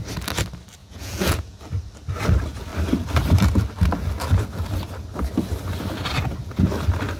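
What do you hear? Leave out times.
Irregular rustling, scraping and small knocks of nylon webbing straps and a plastic buckle being worked by hand behind a kayak seat, with handling noise close to the microphone.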